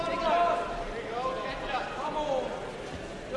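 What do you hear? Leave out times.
Raised voices in the background of a gymnasium, fainter than close commentary, calling out in short phrases throughout.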